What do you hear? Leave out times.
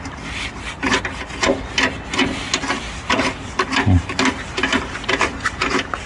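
Plastic retaining knob being screwed down onto a welder's wire-spool spindle by a gloved hand. A few sharp clicks come first.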